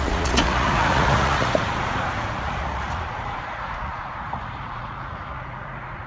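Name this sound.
siren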